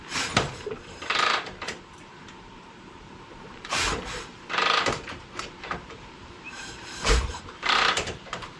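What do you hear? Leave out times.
Harley-Davidson shovelhead V-twin being kicked over.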